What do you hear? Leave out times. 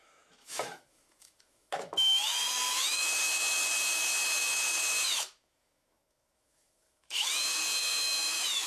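Cordless drill with a 3/16-inch bit widening the through-wire channel in a wooden lure body.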